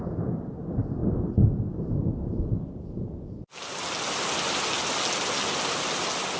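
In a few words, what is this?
thunder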